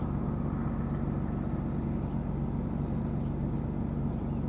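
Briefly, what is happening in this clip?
Case IH STX 375 tractor's Cummins 15-litre six-cylinder diesel running steadily under load as it pulls a disc harrow through the field.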